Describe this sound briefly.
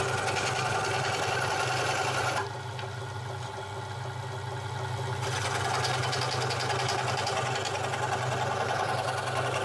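Scroll saw running, its blade chattering up and down very fast as it cuts notches into a small wooden block for sprocket teeth.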